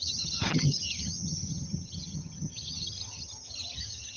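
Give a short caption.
Many birds calling at once, a steady chorus of short, high chirps that overlap.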